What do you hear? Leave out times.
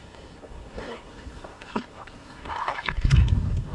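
Kayak paddling: the paddle dipping and splashing in calm water.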